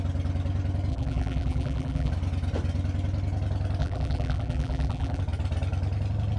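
2004 Harley-Davidson Dyna Wide Glide's Twin Cam 88 V-twin engine idling steadily with a fast, even lumpy pulse.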